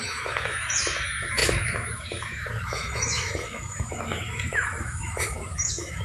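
Birds chirping faintly: short high chirps every two or three seconds and one falling chirp near the middle, over a low steady rumble with a few sharp clicks.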